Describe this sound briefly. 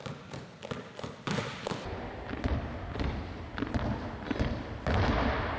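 A basketball dribbled fast and hard on a hardwood gym floor, a quick irregular run of bounces.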